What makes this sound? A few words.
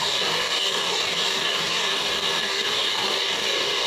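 blender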